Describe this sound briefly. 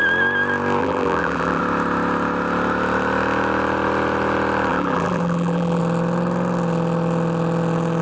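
Cadillac sedan doing a burnout: its engine is held at high revs while the rear tyres spin.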